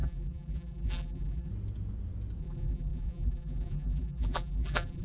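A handful of scattered computer mouse clicks and keyboard key presses, a few separate taps spread over several seconds, over a steady low hum.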